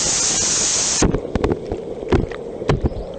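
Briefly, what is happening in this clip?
Waterfall pouring into a plunge pool, a steady loud rush of water.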